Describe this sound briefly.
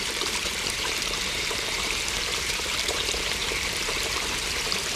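Forest stream water trickling, with a few sharp drip-like clicks.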